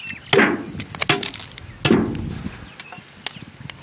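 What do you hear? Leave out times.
Bamboo being chopped with a blade.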